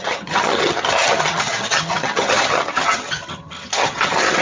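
Inflated 260 latex modelling balloons squeaking and rubbing against each other as they are twisted together, a run of short, irregular squeaks.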